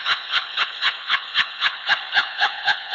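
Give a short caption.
Two short low sounds.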